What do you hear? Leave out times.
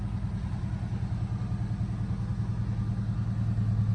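1981 Jeep Scrambler CJ-8's engine, just started, idling steadily.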